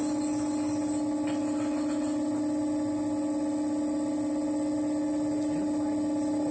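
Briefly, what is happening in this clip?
A steady, even hum with one strong low tone, like an electric motor or mains hum, starting abruptly.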